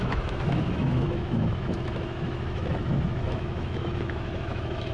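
Small outboard motor on an inflatable dinghy running steadily at low speed, with wind on the microphone.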